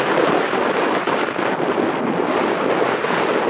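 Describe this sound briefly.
Steady rushing noise of wind and water, even and unbroken, with no ship's engine or horn standing out.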